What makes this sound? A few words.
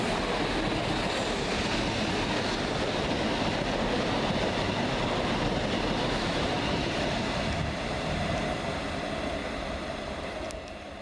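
train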